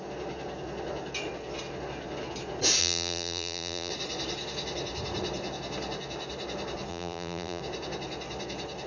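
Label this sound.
construction site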